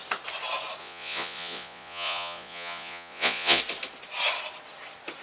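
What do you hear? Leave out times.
Irregular rustling and rubbing with scattered sharp clicks.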